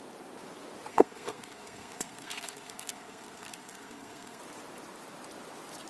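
Handling noise on a mud-caked RC truck: one sharp knock a little under a second in, then a few light clicks, over a steady hiss.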